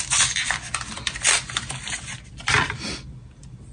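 A new mascara's packaging being torn open and handled: short tearing and rustling noises, with one sharp click a little under three seconds in.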